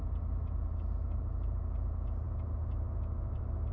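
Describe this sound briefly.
Semi truck's diesel engine and road noise heard from inside the cab while driving at low speed: a steady low rumble with a faint, regular ticking.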